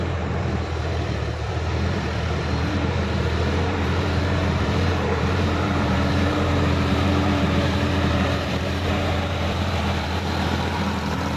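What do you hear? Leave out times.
Sonalika DI-50 RX tractor's diesel engine running steadily under load as it drives a rear rotary tiller through flooded paddy mud.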